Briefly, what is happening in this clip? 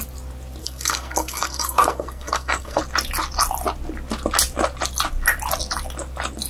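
Close-miked eating sounds: a person biting and chewing croaker, with wet smacking and clicking mouth sounds.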